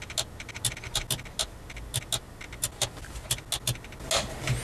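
A run of sharp plastic clicks at uneven intervals as the power to a NAD T748 AV receiver is switched by hand again and again at its mains plug and front panel, with a slightly longer, louder click-and-rattle about four seconds in. The receiver stays in standby, so no power-on relay click follows.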